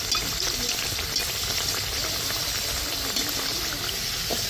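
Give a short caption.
Refined vegetable oil sizzling as a stuffed pastry deep-fries in a metal karahi on a low flame.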